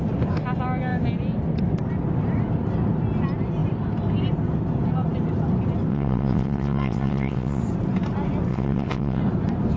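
Steady low cabin noise inside an airliner, the even drone of the engines and airflow, with faint voices of other passengers.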